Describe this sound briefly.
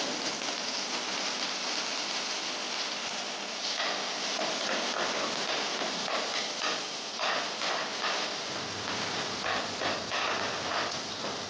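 Chopped garlic and ginger sizzling in hot oil in a pan.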